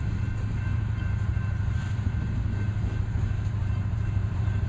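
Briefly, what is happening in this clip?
Loaded coal train's freight cars rolling by: a steady, heavy rumble of steel wheels on rail.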